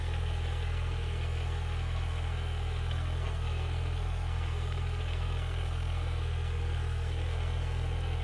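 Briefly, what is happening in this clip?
Mahindra eMax 20S HST compact tractor's three-cylinder diesel engine running steadily as the tractor drives off.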